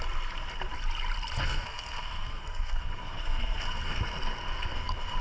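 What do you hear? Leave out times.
Sea water sloshing and gurgling around a camera held at the water surface, with frequent small splashes, over a steady high hum.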